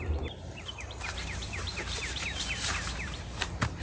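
A songbird singing a quick series of short notes, each falling in pitch, about five a second for roughly two seconds in the middle.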